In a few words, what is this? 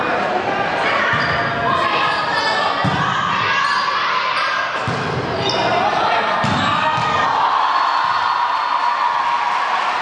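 volleyball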